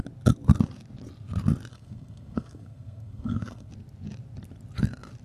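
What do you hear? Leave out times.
A person chewing peanut M&M's: quiet, irregular crunches and mouth noises.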